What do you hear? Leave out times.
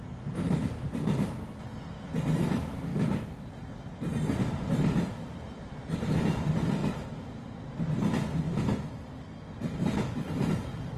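Freight train of autorack cars rolling steadily past, its steel wheels clacking in a rhythm.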